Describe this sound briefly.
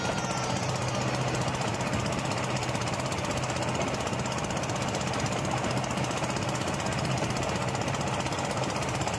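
Engine of a passenger vehicle running loudly and steadily while under way, heard from the riders' seats.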